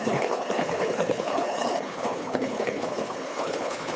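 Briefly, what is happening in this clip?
Electric hand mixer running steadily, its beaters whipping cream with Nutella in a plastic bowl: a steady motor whine over a dense churning noise. The cream is being beaten to stiff peaks.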